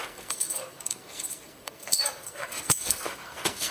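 Boxer puppy moving about on a sofa: a brief falling whimper at the start, then scattered thumps and rustling as it moves over the cushions, with a sharp knock about two and a half seconds in.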